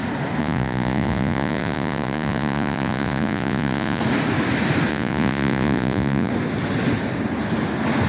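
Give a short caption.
Lake Superior waves breaking and washing against an ice-crusted shore, a steady rushing surf that swells and eases as each wave comes in, with wind blowing across the microphone.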